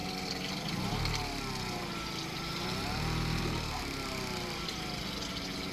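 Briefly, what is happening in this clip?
Honda 8 hp two-cylinder four-stroke outboard motor idling steadily in a test barrel of water.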